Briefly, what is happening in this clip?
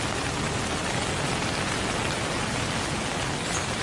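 A steady, even hiss like falling rain, with no other sound standing out.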